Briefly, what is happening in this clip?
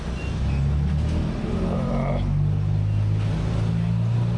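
Honda scooter's small single-cylinder engine running close up, its low hum stepping up and down in pitch a few times as the throttle is worked.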